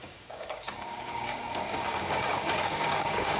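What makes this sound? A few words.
sewing machine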